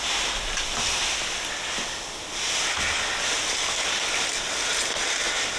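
Steady wind noise, with a few faint clicks and ticks scattered through it.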